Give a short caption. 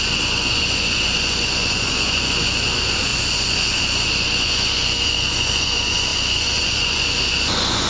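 F-15 fighters' F100 turbofan engines running at idle on the ramp: a loud, steady, high-pitched turbine whine over a rushing hiss.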